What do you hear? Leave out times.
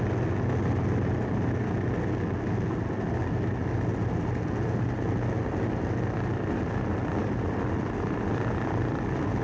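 The radial engine of a Vultee V-1A monoplane runs steadily, propeller turning, in a continuous engine drone.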